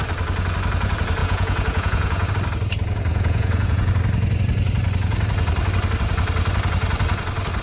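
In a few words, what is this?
ATV engine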